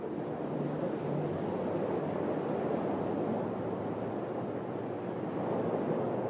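Sea waves washing on a shore: a steady rush of surf that swells slightly about half a second in, with a faint low hum underneath.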